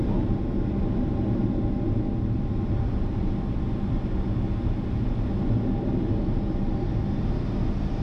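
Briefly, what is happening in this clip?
Boeing 777 cabin noise at a window seat beside its GE90 turbofan engine on approach: a steady, loud drone of engine and airflow, with a few steady hum tones running through it.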